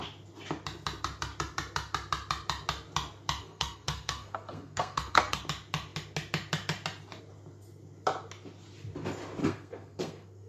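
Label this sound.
whisk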